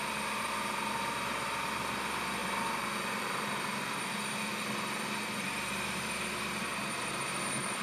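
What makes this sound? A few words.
food processor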